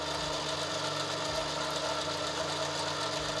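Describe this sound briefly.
Metal lathe running while a shop-made two-wheel knurling tool rolls a pattern into a spinning metal bar: a steady mechanical whir with a constant hum.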